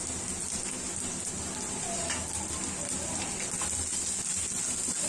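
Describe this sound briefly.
Grated coconut and coconut pieces sizzling in ghee in a wok, with scattered crackles.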